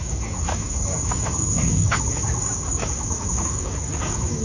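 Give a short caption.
Steady high-pitched insect chorus, with scattered light clicks and a low rumble underneath.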